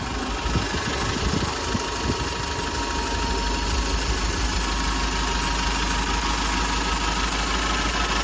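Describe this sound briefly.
The 1989 TD2000's engine idling steadily, heard close up through the open bonnet.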